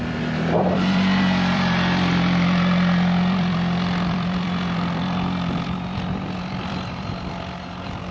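ATV engine running under throttle on a snow trail. It picks up revs about half a second in, then holds a steady drone that eases off slightly near the end, over a steady rushing hiss.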